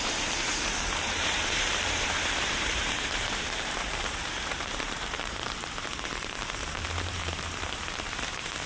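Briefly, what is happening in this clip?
Steady rain falling, a dense patter of drops over an even hiss.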